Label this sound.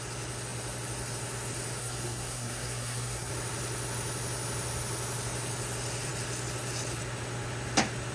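spray can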